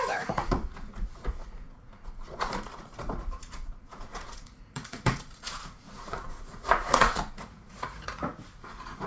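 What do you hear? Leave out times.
Packaging of Topps Chrome Black baseball card boxes crinkling and tearing in irregular bursts as the boxes are unwrapped, handled and opened.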